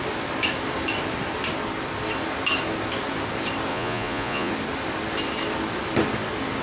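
Metal spoon clinking against a ceramic bowl while ramen is scraped out of it: a string of short, ringing clinks about every half second, then a duller knock about six seconds in.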